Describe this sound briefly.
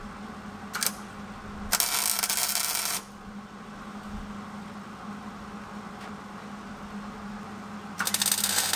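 Arc welding on the steel steering-gearbox mounting plate.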